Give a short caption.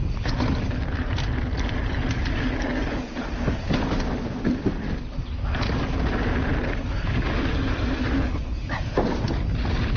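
Mountain bike riding fast down a dirt trail.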